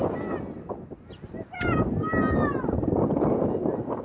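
High-pitched shouts and calls from a soccer field over a general murmur of crowd and field noise. One sharp rising-and-falling yell comes just before two seconds in, followed by a couple of falling calls.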